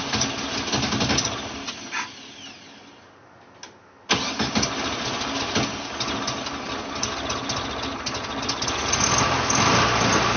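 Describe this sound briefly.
1967 VW Karmann Ghia's air-cooled flat-four engine being started.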